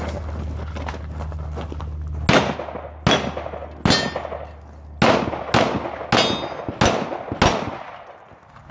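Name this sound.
rifle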